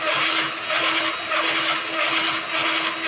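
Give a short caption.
Electric hand mixer running steadily, its beaters whipping softened butter in a plastic bowl, the sound swelling and falling in a regular rhythm.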